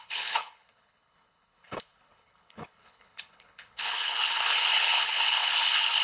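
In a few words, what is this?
power tool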